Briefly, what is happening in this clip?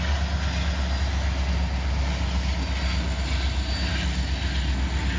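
Diesel freight locomotives passing close by: a deep, steady engine drone with a faint high whine slowly falling in pitch.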